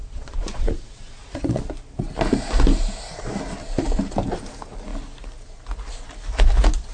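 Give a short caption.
Shrink-wrapped cardboard trading-card boxes being handled and stacked: irregular knocks and taps as boxes are set down on one another, with crinkling and sliding of the plastic wrap.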